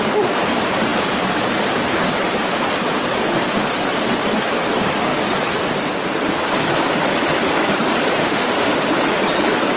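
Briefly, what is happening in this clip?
A shallow forest stream running over rocks: a steady rush of water.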